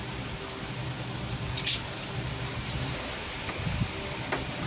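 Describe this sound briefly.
Irregular sharp clicks and ticks of steel wire against a clear plastic container as the wire is threaded and twisted by hand, about eight in all, over a low steady hum.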